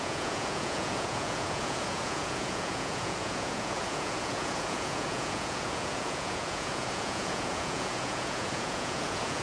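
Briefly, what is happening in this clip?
Whitewater rapid rushing between large boulders on a mountain river: a loud, steady wash of water noise that does not change.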